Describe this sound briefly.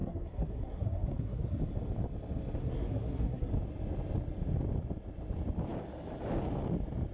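Wind rushing over the microphone of a camera mounted on a moving Honda CBF125 motorcycle.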